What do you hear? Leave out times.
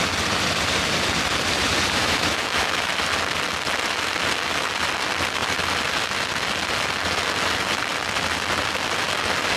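Heavy rain falling steadily on wet ground and leaves.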